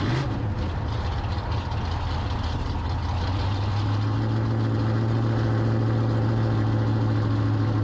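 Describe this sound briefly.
Small-block Chevy V8 in a C10 pickup running through Black Widow "Neighborhater" straight-through mufflers at a steady cruise, with a rattly, open-header-like exhaust note.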